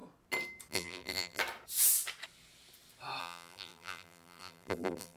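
Quick run of clinks and knocks from bowls and utensils being handled. Short vocal sounds come at the very start and again near the end.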